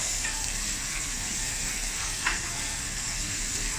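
Meat sizzling on a round tabletop Korean barbecue grill plate, a steady hiss.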